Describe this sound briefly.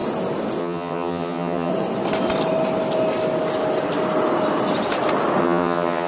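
Blue tit calling at a nest box: a quick run of very high, thin chirps and short falling notes.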